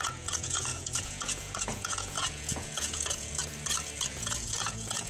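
A spoon stirring Epsom salt crystals into water in a cup, clinking against the cup's side about three or four times a second while the salt dissolves.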